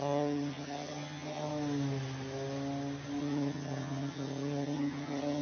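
Handheld electric sander running steadily on wood, its motor hum dipping briefly in pitch several times, sanding down a coat of wood filler on a wooden counter to make it level.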